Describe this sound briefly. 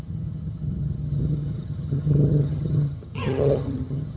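A long-haired domestic cat purring while being stroked, a low purr that swells and fades in repeated pulses.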